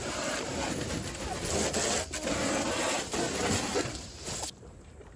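A garden hose being yanked and dragged while water sprays from it: a steady rushing hiss mixed with scraping that cuts off suddenly near the end.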